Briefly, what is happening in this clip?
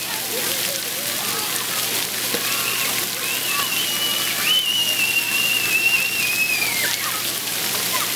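Water jets spraying and splashing.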